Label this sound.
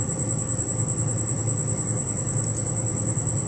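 background hum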